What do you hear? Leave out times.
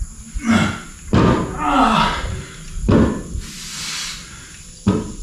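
Plate-loaded belt squat machine worked through reps.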